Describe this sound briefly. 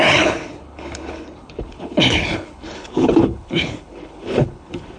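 Handling noise of a heavy AGM leisure battery and its cables being worked into place in a wooden battery box: irregular knocks, scrapes and rustles, with some puffs of heavy breath.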